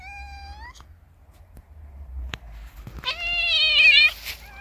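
Female calico cat yowling while being mated, held by the neck by a tabby tom. There are three drawn-out cries: a short one at the start that rises at its end, a longer and loudest one about three seconds in with a wavering pitch, and a brief one near the end.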